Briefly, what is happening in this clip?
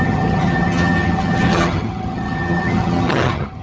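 Pesa Swing 120Na tram standing at a stop with a steady electrical hum.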